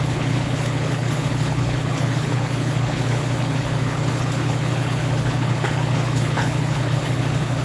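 Water at a rolling boil in a wide pot on the stove, over a steady low hum from kitchen equipment.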